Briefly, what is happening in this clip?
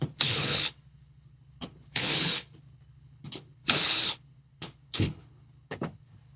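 Cordless drill/driver backing out the sheet-metal screws of an air handler's access panel.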